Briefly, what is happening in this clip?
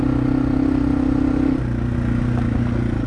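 Yamaha dirt bike engine running steadily at moderate throttle while riding up a gravel trail.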